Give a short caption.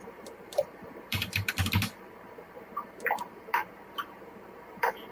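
Computer keyboard keys clicking faintly.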